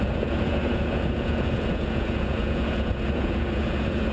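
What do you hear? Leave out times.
Land Rover Discovery's diesel engine and tyres, a steady low rumble as it drives along a dirt and gravel track.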